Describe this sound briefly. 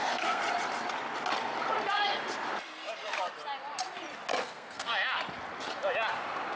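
Stunt scooter wheels rolling on concrete, with repeated sharp clacks and knocks of decks and wheels landing on the ramps and coping.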